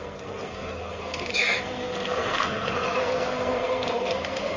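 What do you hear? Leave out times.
Battery-powered toy train running around plastic track.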